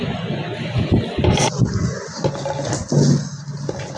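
Chopped vegetables such as tomato and green chillies being dropped by hand into a grinder jar: a scatter of irregular soft knocks and thumps.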